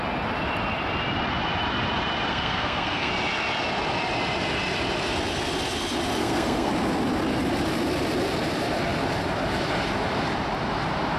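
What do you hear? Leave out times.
Airbus A380's four jet engines on final approach: a loud roar with a high engine whine that falls in pitch as the airliner passes low and close.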